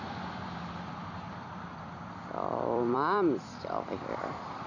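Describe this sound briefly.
A motor vehicle passing on a nearby road.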